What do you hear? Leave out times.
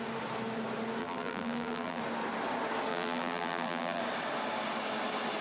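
Claas Jaguar 970 self-propelled forage harvester chopping maize, with a steady machine drone carrying a held whine whose pitch wavers slightly, and a tractor hauling a silage dumper trailer running alongside it.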